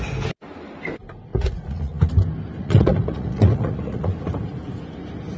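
Refrigerator door opening, with a few knocks, clicks and low thuds from the door and the things on its shelves. Steady background noise runs before it and cuts off abruptly under half a second in.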